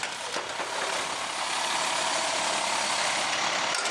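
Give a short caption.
A vehicle engine idling steadily.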